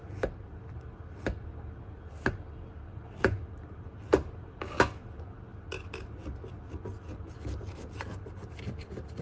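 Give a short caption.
Kitchen utensils tapping and scraping on a hard surface.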